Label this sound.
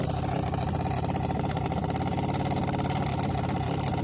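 dragster engine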